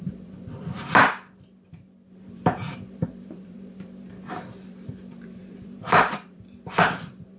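Cleaver chopping a peeled potato into long strips on a wooden cutting board: about seven sharp chops at uneven intervals, the loudest about half a second in.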